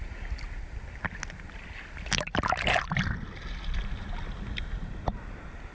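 Seawater sloshing against a camera held at water level in the surf, with a low steady rumble. About two seconds in, a wave splashes over the camera for about a second.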